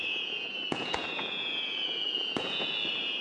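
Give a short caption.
Aerial fireworks display.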